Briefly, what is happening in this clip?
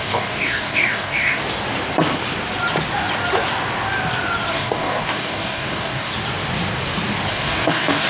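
Chickens clucking in short bursts against a steady outdoor background, with a few sharp single knocks of a knife on a wooden cutting board as meatballs are sliced.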